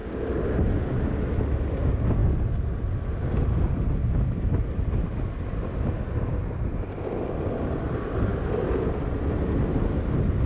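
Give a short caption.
Motorbike engine running while riding, its pitch rising and falling with the throttle, over a steady rush of road and wind noise.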